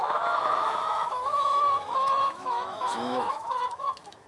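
A flock of young Easter egger chickens clucking and chattering, many calls overlapping, dying down about four seconds in.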